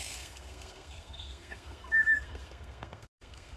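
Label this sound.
bird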